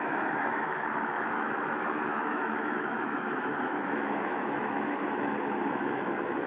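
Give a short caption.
Large homemade multirotor drone built to carry a person, hovering: its electric motors and big propellers make a steady buzzing whir with a hum of several low tones underneath.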